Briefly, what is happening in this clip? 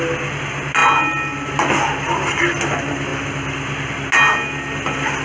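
Steel spatula scraping through a thick chicken masala and knocking against a metal kadai while stirring.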